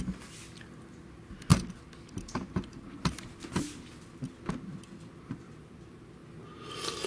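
A metal spoon clinks and scrapes against a soup cup in a string of sharp, irregular clicks as the chicken noodle soup is stirred and scooped. Near the end comes a short slurp as a spoonful is sipped.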